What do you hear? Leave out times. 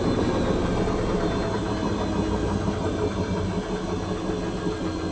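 Hoover H-wash 300 Plus washing machine's inverter motor turning the drum.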